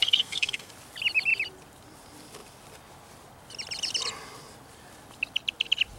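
A bird chirping in four short bursts of rapid, high notes, several quick notes to each burst.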